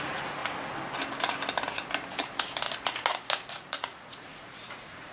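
Irregular light clicks and taps as a plastic squeeze bottle is worked over the exposed oil-pump gears in a scooter engine case, oiling them before the cover goes on. The clicks come thickest in the middle and die away about four seconds in; the sound then cuts off suddenly.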